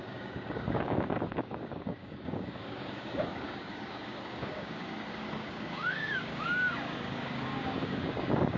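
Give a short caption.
A diesel locomotive hauling a passenger train passes on the adjacent track.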